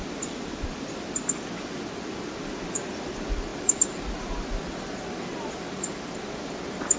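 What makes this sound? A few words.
river water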